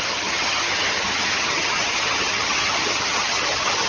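Low, shallow stream trickling over rocks, a steady even hiss with no distinct events.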